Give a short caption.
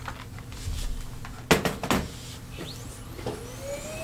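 Printer running, faint, printing a page: a few sharp clicks and knocks over a low hum.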